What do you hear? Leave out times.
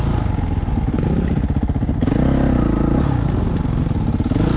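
Kawasaki KX450 four-stroke single-cylinder dirt bike engine running close up under the rider, its pitch rising and falling with the throttle as it rides a rough dirt trail.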